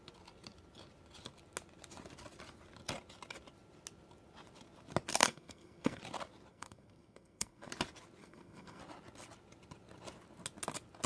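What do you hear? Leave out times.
Football trading cards being handled and slid past one another: soft scattered clicks and rustles of card stock.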